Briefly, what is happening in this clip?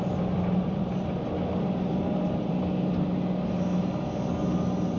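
Mini excavator's diesel engine running steadily under working load, heard from the operator's seat while the boom and bucket dig and spread soil.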